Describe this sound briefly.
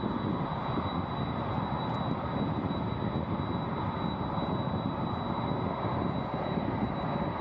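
Boeing 777-300ER's twin GE90-115B turbofan engines at takeoff power during the takeoff roll and rotation: a steady, loud, deep jet roar, with a thin steady high tone over it.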